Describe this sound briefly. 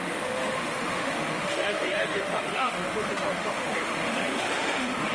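Marion Model 21 electric shovel's electric drive and open gearing running in its machinery house, a loud steady mechanical noise that does not pause.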